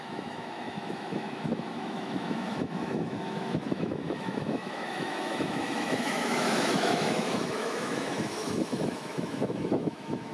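LNER InterCity 225 train, led by its Mk4 driving van trailer, rolling past along the platform. Wheels rumble and click on the rails, with a rushing hiss that builds to its loudest about seven seconds in.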